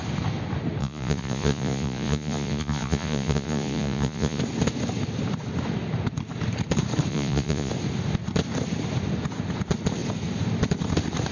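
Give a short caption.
Fireworks display: many shells and fountains firing and bursting in quick succession, a dense, continuous run of sharp bangs and crackle with no pauses.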